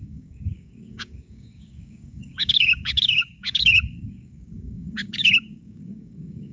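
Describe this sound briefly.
Sooty-headed bulbul (kutilang) calling.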